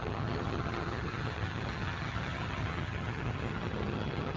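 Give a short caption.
Loaded tank cars of a freight train rolling past, a steady rumble of wheels on rail.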